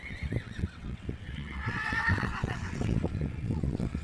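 Horse whinnying: a wavering high call in the first second, then a louder, longer one about two seconds in.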